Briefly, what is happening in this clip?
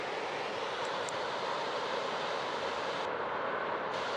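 Waterfall and its stream rushing.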